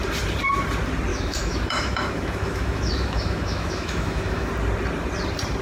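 Utensils clicking against a ceramic bowl twice, close together, about one and a half seconds in, over a low steady hum, with faint high bird chirps repeating every second or two.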